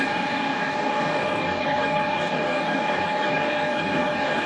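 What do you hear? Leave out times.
Steady hum of running machinery: a constant drone with several held tones over an even noise, unchanging throughout.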